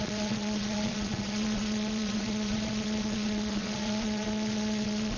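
A steady hum holding one low pitch with fainter higher tones, over a constant hiss.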